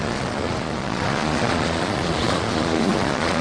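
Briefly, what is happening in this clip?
Wind on the microphone over waves washing on rocks, with the steady low drone of boat engines running.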